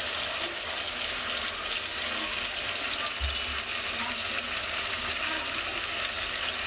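Steady sizzling hiss of meat and tomato masala frying in oil.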